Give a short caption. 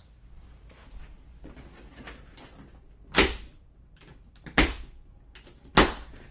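Irregular sharp snaps and clicks, about a dozen, as plastic packing straps around a cardboard box are cut and pulled loose.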